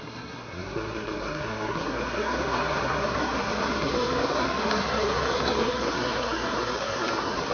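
JCB 3DX Super backhoe loader's diesel engine working under load as the front loader pushes a big log. It revs up about half a second in, with a whine that rises and falls in pitch and eases off near the end.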